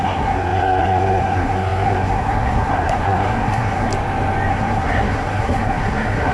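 Cabin running noise of a Hankyu 8300 series electric train with a Toyo late-type GTO VVVF inverter, travelling between stations: a steady rumble of wheels on rail with a whine held at one pitch.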